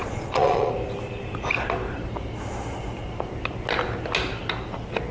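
Scattered light metallic clicks and knocks as a distributor is twisted and pushed down into a small-block Chevy 350's intake manifold, hunting for the oil pump drive shaft so it will seat. The loudest knock comes about half a second in, with a short ring.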